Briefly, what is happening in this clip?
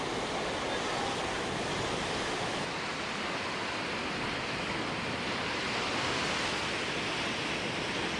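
Surf breaking and washing up a sandy beach, mixed with wind on the microphone.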